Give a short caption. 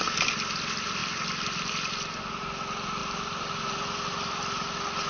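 Small outboard motor running steadily, pushing an inflatable boat along, with water rushing and splashing at the hull.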